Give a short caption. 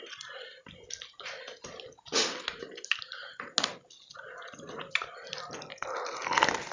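Close-miked eating by hand: wet squelching of rice and curry worked with the fingers, and chewing with many small wet smacks as curried mutton head and rice are eaten.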